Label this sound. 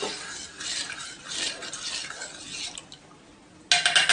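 spoon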